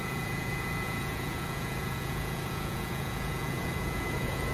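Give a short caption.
Stationary R68A New York City subway car idling at a station: a steady low hum with a thin high-pitched whine from its onboard equipment.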